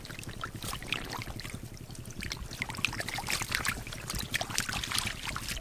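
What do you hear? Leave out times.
Shallow muddy water in a rice-field pool splashing and trickling in many small, irregular spurts.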